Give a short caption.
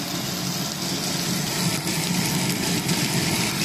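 Miele induction cooktop's integrated downdraft extractor fan running steadily, drawing off steam, with food frying in a pan on the hob.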